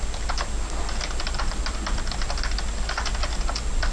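Computer keyboard typing: an irregular run of quick key clicks as a line of text is typed, over a low steady hum.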